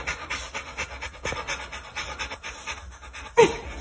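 Young Rottweiler panting rapidly and steadily, about five or six breaths a second. Near the end a brief, louder voice breaks in.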